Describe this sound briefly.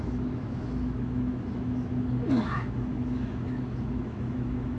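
Steady low hum.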